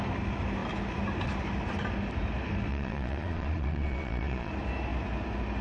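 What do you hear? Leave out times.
Hitachi EX120 excavator's diesel engine running steadily.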